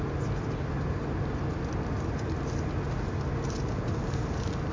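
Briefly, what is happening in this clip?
Steady cabin noise of an airliner in flight.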